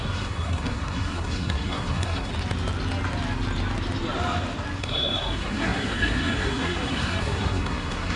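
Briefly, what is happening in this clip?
Busy street ambience: a steady traffic rumble, passers-by talking, and short vehicle horn beeps several times.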